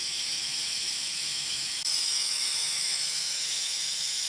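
Pneumatic venturi oil extractor hissing steadily on compressed air as it vacuums engine oil out of the pan; the hiss steps up slightly about two seconds in.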